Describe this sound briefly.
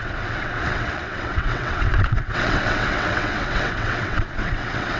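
Wind rushing over the microphone of a rider-mounted camera during a fast mountain-bike descent, with tyres rattling over loose slate and gravel. Low thumps come as the bike hits bumps.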